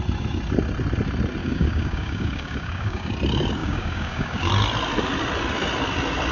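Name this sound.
tractor engine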